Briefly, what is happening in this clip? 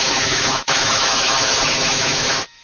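Handheld electric belt file (power file) running against dry spruce wood while shaping a slingshot: a steady hissing noise.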